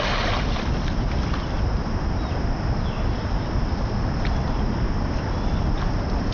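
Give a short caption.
Steady low rumble of wind on the microphone and flowing river water.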